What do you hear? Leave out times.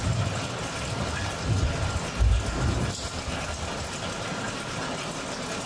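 Steady rushing sound like running water, played as the dance's soundtrack.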